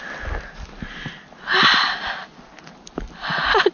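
A person's breathing close to the microphone: two audible breaths, a louder one about two seconds in and another near the end.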